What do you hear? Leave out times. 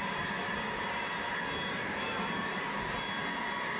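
A small high-speed electric fan motor runs steadily with a whine.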